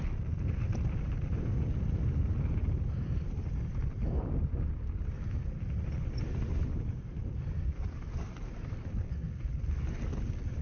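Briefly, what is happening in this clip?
Wind rushing over the camera's microphone as a mountain bike runs fast down a wet gravel trail, with a steady tyre rumble and scattered knocks from the bike over bumps.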